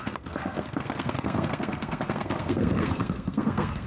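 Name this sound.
paintball marker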